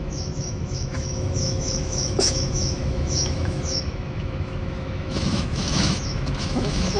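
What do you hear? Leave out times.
Two puppies play-fighting, with a scuffle of paws and bodies.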